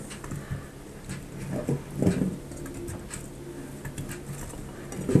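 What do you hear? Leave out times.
Peeled raw potato chunks being placed by hand into an aluminium Afghan kazan, giving irregular soft knocks of potato against potato and the pot, with the clatter of a ceramic bowl.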